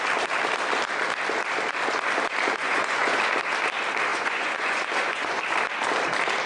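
An audience of a few dozen people clapping steadily in applause, dying away near the end.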